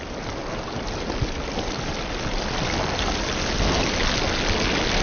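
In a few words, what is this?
bicycle tyres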